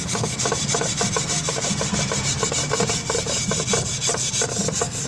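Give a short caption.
Steel wool scrubber scouring the upturned underside of a frying pan in quick, continuous back-and-forth strokes, working off burnt-on grime softened by a soaked foam cleaner.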